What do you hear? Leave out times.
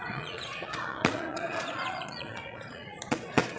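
Young Kadaknath chickens making high, short calls with a falling pitch, repeated throughout, with scattered sharp taps of beaks pecking grain off a plastic lid.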